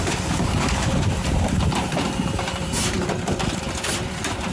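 Rear-loading garbage truck running. A loud steady hum drops off just after the start, leaving the engine running under scattered knocks and clatters of bulky trash being handled at the hopper.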